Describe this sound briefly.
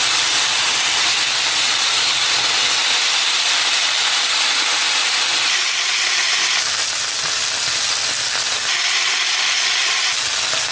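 Ground beef burger patties sizzling on a hot electric grill plate: a steady, dense frying hiss.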